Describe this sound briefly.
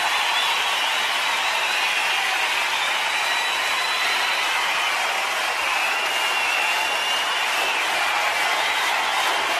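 Live concert audience applauding and cheering, a steady dense clatter of clapping that holds at an even level throughout.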